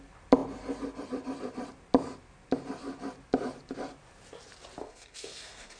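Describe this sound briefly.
Handwriting: a pen scratching across the writing surface in quick, short strokes with brief pauses between them, as a word and a half is written out.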